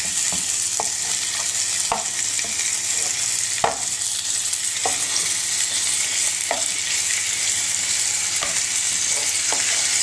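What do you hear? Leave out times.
Curry goat frying and sizzling in a pot, stirred with a utensil that knocks against the pan several times.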